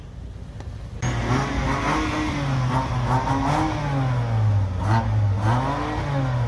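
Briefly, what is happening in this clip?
BMW M2's turbocharged straight-six being blipped repeatedly while stationary.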